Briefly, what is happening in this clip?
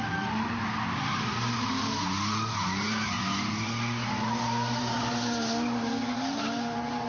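Several drift cars sliding through a corner together, their engines revving up and down over a constant squeal of spinning, sliding tyres.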